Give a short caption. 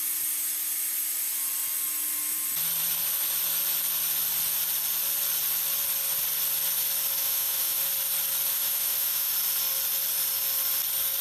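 Electric rotary sander with a foam-backed sanding disc grinding the coating off a steel scissor blade: a steady high motor whine over a gritty hiss.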